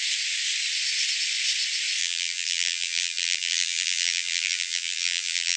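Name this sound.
ambience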